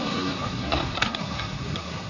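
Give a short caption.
Crossfire CX250R 250 cc single-cylinder dirt bike engine running under way, with wind noise.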